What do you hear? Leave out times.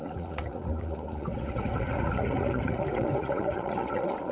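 Scuba regulator breathing heard underwater through a camera housing.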